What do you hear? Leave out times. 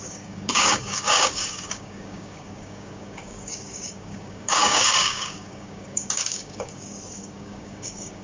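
Small gravel top dressing scooped with a metal spoon and poured into a terracotta pot, the pebbles clattering in several short bursts.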